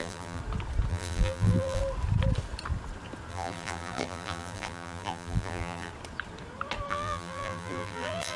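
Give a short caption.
Chickens clucking, with scattered sharp clicks and knocks of farrier's hand tools on a horse's hoof as a shoe is worked off, and a few low thumps.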